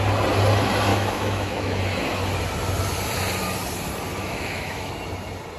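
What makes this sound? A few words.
train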